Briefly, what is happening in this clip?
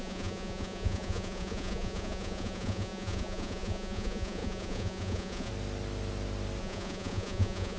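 Steady electrical hum with several steady tones, over a constant hiss. No other sound is present: this is the noise floor of a transfer of a silent film that has no recorded soundtrack.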